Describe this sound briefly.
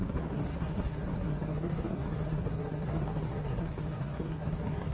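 Sound-system hum with crackling, rumbling noise through the hall speakers.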